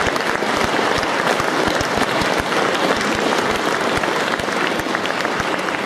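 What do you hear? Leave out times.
Audience applauding.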